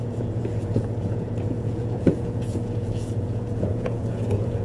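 Steady low hum of kitchen equipment, with scattered light taps and knocks as gloved hands handle plastic food containers; the sharpest knock comes a little over two seconds in.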